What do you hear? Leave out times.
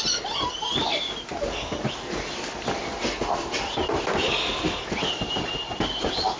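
Two people scuffling in a play fight: scattered bumps, thuds and rustling.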